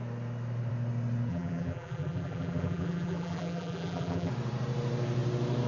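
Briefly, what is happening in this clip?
Ariens Ikon XD 52-inch zero-turn riding mower running with its blades cutting grass.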